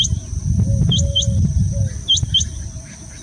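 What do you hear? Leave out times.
Male rain quail giving its mating call.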